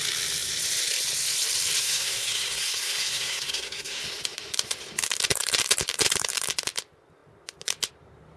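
Two Ground Bloom Crackling ground spinner fireworks going off: a loud hiss of spraying sparks for about four seconds, then rapid crackling pops that stop suddenly about six and a half seconds in, with a few last crackles after.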